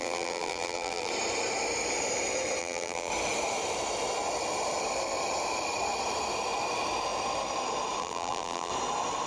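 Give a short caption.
Steady whine of small electric motors and gears, with wavering tones, over a dense noise.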